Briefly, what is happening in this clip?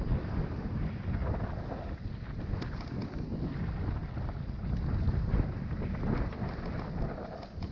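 Wind buffeting the microphone of a camera on a mountain bike riding fast down a dry dirt trail, mixed with the rumble and rattle of the tyres and bike over rough ground, rising and falling with speed.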